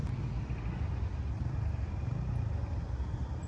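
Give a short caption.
Motorcycle riding at steady speed, heard from on the bike: a continuous low engine rumble mixed with wind rushing over the microphone.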